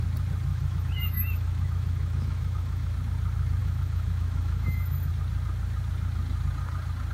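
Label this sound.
vehicle engine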